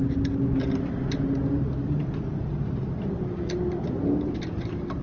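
Steady low hum of an engine running in the background, drifting slightly in pitch about four seconds in, with a few faint light clicks over it.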